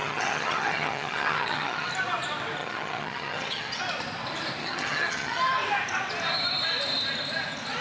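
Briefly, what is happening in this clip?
Indoor basketball game sounds: a basketball bouncing and sneakers squeaking on the court over a steady hubbub of voices echoing in a large gym.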